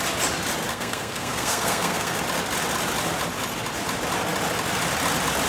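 Commercial garage door operator running, driving the door closed: a loud, steady mechanical din of motor, chain drive and moving door. This is a test run of newly adjusted limit settings.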